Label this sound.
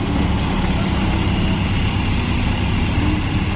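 crane engine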